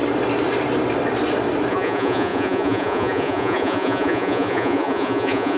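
Tap water running steadily into a tub, with scattered light drips and splashes.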